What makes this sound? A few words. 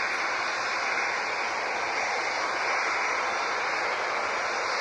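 jet engine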